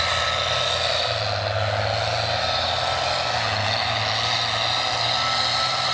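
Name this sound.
tractor engine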